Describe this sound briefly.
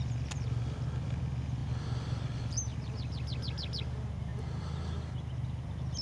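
Yellow wagtail calling.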